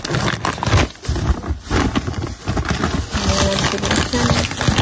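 Plastic bag of Russell Stover sugar-free chocolate candy being handled and pulled open by hand, crinkling and rustling with sharp irregular snaps.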